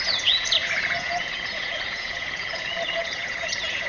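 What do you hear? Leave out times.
Common nightingale singing.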